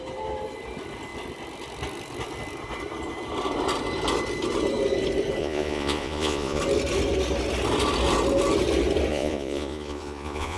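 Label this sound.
tram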